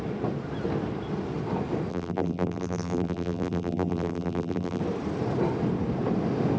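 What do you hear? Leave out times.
BB 63500-series diesel-electric locomotive BB 64047 running slowly past close by, its diesel engine working under the clatter of its wheels over the yard's rail joints and points, with sharp clicks and knocks all through.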